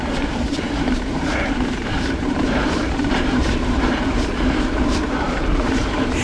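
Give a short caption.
Mountain bike ridden along a dirt trail: a steady tyre rumble with frequent rattles and knocks from the bike over the bumps.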